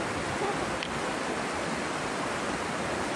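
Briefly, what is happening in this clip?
River water rushing steadily over rocks, a constant even noise.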